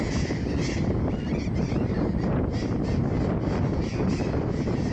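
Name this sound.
parrot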